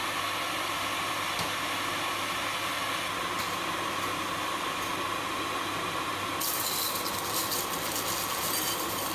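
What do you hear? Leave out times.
Goodmans electric kettle heating water toward the boil.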